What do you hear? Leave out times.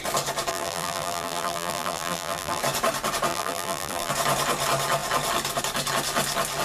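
Turkey wing bone tube rubbed rapidly back and forth on sandpaper to smooth its cut edges.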